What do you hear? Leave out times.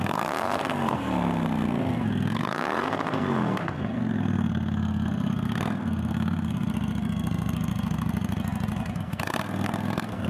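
Honda Black Widow 750's V-twin engine idling through a Cobra aftermarket exhaust.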